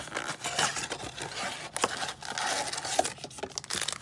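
Cardboard trading-card blaster box being torn open and its wrapped packs slid out: irregular tearing, scraping and crinkling with many small clicks.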